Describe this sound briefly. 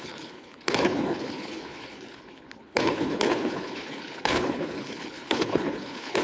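Aerial fireworks bursting in a rapid string.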